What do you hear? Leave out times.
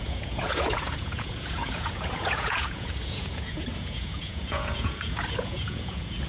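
A steady high-pitched chorus of night insects, with short irregular splashes and knocks of water and a large basin handled in a shallow river.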